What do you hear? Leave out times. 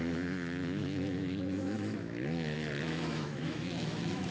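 Motocross dirt bikes' engines revving up and down as they race on a dirt track: first mostly one bike rising and falling in pitch.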